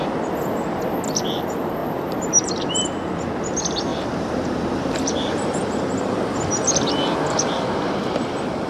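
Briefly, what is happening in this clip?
Small songbirds chirping, with many short high notes scattered throughout, over a steady background hiss of outdoor noise.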